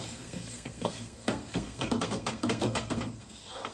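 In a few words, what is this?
wok ladle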